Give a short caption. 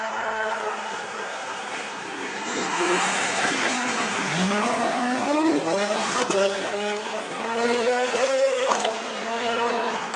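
Race cars' engines running around the circuit, with more than one engine note heard at once.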